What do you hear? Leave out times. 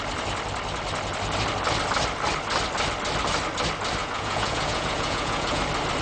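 Caterpillar 3208 V8 diesel idling steadily just after a cold start on ether, having sat since fall.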